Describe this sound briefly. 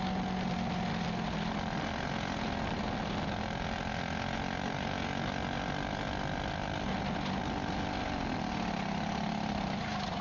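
Onboard sound of a winged dirt-track race car's engine running hard.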